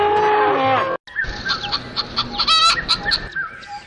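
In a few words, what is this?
chicken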